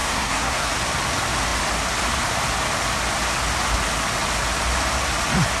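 Steady, even hiss of background noise, unchanging throughout, with no distinct knocks or voices.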